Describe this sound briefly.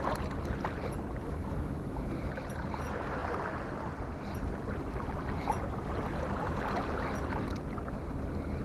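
Steady wind and water noise, with a few faint clicks.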